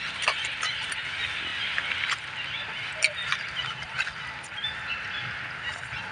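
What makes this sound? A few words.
animal call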